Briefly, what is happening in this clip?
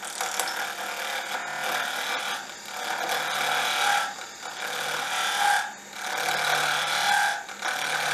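Wood lathe spinning a square pen blank while a flat scraper roughs it round.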